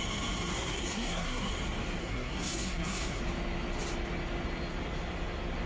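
A train running on the main line: a steady rumble with faint steady whining tones, and three brief high hisses about two and a half to four seconds in.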